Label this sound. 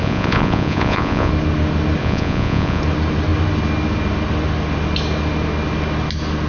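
hammer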